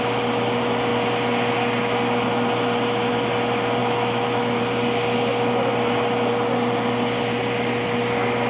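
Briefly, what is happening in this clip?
Steady machinery hum with a constant mid-pitched tone and a noisy background, unchanging throughout.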